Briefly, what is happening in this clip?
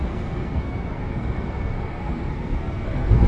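Low, steady rumble of a car driving slowly along a brick-paved street, with wind on the microphone.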